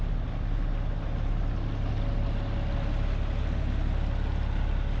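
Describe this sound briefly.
Fishing boat's engine running steadily, a low even rumble.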